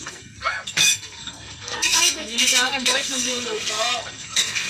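Dishes and cutlery clinking and clattering, with sharp clinks about a second in and again near the end.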